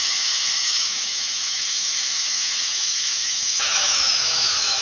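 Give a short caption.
Electric angle grinder grinding leftover bracket metal off a steel rear axle housing tube. Its motor whine dips and recovers over and over as the disc is pressed into the steel.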